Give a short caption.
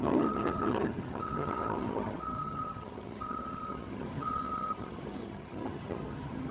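Diesel earthmoving machinery at work.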